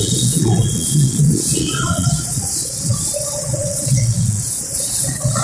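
A chalkboard duster rubbing back and forth across a chalkboard, wiping off chalk writing, in repeated strokes about two a second.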